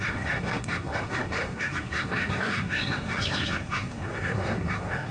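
Ducks calling: a quick, steady run of short calls repeating several times a second.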